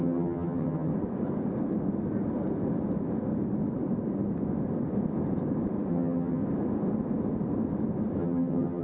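Steady cabin noise of an Airbus A320-232 climbing out, heard inside the cabin from a window seat behind the wing. Its IAE V2500 turbofans and the rushing airflow make an even, deep rumble that does not change.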